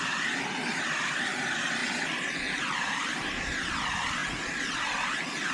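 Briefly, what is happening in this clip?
Heat gun blowing hot air over PVC electrical conduit to soften it for bending: a steady blowing hiss whose tone wavers up and down.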